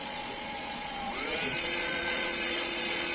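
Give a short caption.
Electric hand drill running while drilling into wood.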